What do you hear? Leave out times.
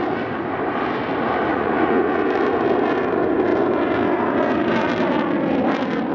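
Saab JAS 39 Gripen's Volvo RM12 jet engine during display manoeuvres: a loud, continuous jet roar with a slowly sweeping, phasing tone.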